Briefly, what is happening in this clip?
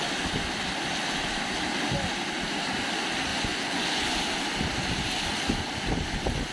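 Muddy floodwater rushing and churning over a road.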